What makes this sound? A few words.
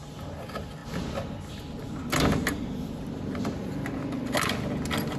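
CPU cooler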